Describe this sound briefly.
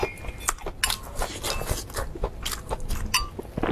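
Close-miked eating: biting into and chewing sauce-coated meat, with a steady run of short, sharp wet clicks and crunches.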